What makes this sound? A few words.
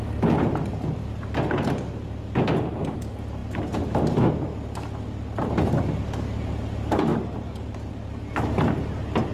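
fish in bin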